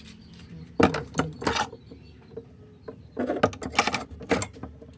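Metal hand tools clinking and jangling against one another in two bursts, the first about a second in and the second from about three and a half seconds in.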